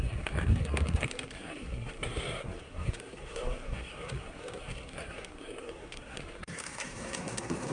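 Mountain bike rolling down rocky singletrack: scattered knocks and rattles from the tyres and bike over loose rock, with wind rumbling on the helmet microphone, heaviest in the first second or so.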